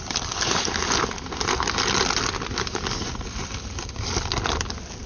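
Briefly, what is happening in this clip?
Plastic bag of dry powdered fishing bait crinkling and rustling as a hand and measuring cup dig into it to scoop out the bait.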